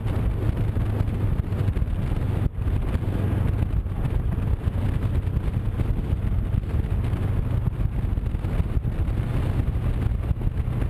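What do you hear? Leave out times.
Honda CB500X's parallel-twin engine running steadily while the motorcycle cruises at road speed, under heavy wind rush on the microphone.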